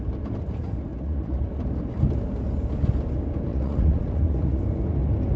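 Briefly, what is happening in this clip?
Camper van driving along a narrow rough lane: a steady low rumble of engine and tyres as heard from inside the cab.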